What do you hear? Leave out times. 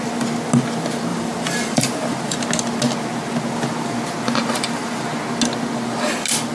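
Small LEGO plastic pieces of a Batmobile model being pressed and handled: a few scattered light clicks and taps.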